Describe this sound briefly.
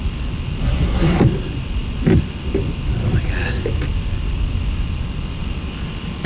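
Knocks and thumps in a fishing boat at uneven spacing, over a low rumbling handling noise, as a big flathead catfish is brought aboard.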